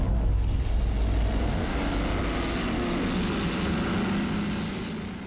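Powerboat engine running at speed, its pitch sliding, the sound fading out near the end.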